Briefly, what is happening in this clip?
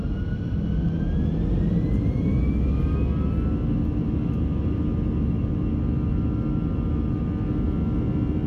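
Airbus A320 jet engines spooling up to takeoff thrust, heard from inside the cabin.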